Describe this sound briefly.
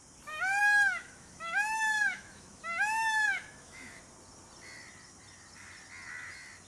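Indian peafowl (peacock) calling loudly, a wailing call that rises and falls in pitch.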